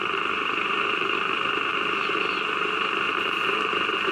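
Steady hiss of band noise from an AnyTone CB radio's speaker on upper sideband, with no station transmitting on the channel.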